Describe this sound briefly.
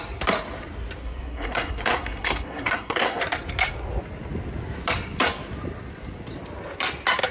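Skateboard riding on concrete: wheels rolling with a steady low rumble, broken by many sharp clacks of the deck and trucks hitting the ground at irregular intervals, as from pops and landings.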